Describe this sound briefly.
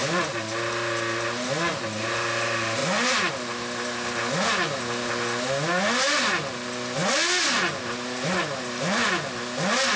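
Lotus Renault R31 Formula One car's Renault V8, stationary, being blipped on the throttle over a steady idle.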